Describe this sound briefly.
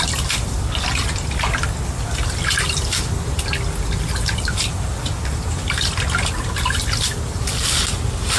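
Water dripping and splashing as leafy greens are rinsed by hand in a plastic tub of water and lifted out dripping in a colander. A steady low rumble runs underneath.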